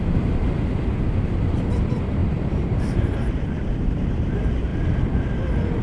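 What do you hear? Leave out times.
Wind rushing over the camera microphone as a tandem paraglider flies, a loud, steady low rumble of buffeting air.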